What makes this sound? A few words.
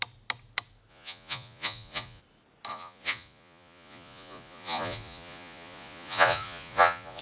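hammer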